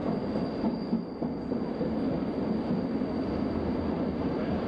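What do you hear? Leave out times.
Berlin U-Bahn train pulling out of an underground platform: a steady rumble of wheels on the rails with a thin, high whine held above it.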